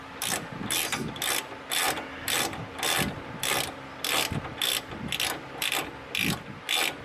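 Socket ratchet wrench clicking in short, even runs, about two a second, as it spins off a 13/16-inch inner tie rod nut that has already been broken loose.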